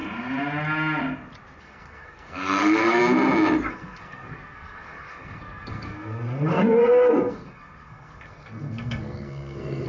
Veals are separated from cows. This makes a mega cow crisis. A veal is crying so much that it losts voice. This makes a monstruous bear sound, grouar ! Thanks to Didier Ryckbosch welcoming me in the farm.